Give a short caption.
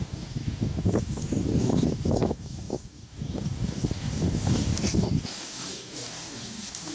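Wind buffeting the microphone.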